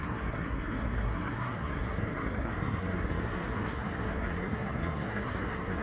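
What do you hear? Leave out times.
Steady hum of distant road traffic, an even rumble of city ambience with no distinct events.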